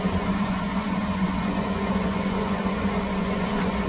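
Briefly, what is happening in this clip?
Steady low hum with a faint hiss: background electrical and room noise in the recording, with no other sound.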